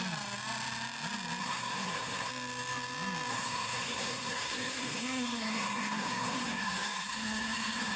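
Several radio-controlled model racing boats' motors running together on the water, with a steady whine under quick throttle blips. About five and a half seconds in, one motor's pitch rises and then drops away.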